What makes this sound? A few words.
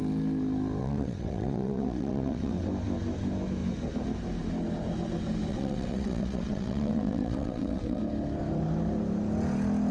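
ATV engine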